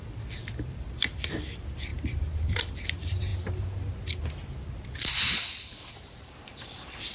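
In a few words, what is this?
automatic knife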